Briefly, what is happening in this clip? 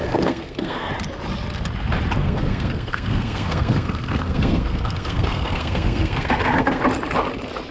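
Bicycle riding over a rough trail: uneven tyre rumble over the ground with wind noise on the microphone.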